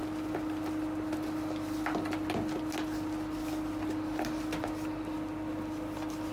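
A few light clicks and taps, about five in all, spread between one and a half and four and a half seconds in, over a steady low hum.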